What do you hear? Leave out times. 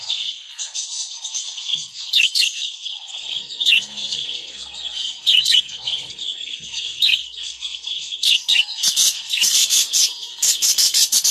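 Caged budgerigars chattering.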